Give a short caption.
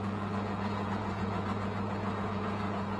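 Optimum 3008 metal lathe running at its slowest spindle speed of 68 rpm, a steady low hum from the motor and drive, while an M8 tap is fed into mild steel.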